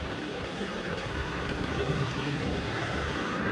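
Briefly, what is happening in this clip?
Land Rover Defender 110's engine running as it drives up over sand and gravel, tyres crunching, getting steadily louder as it approaches.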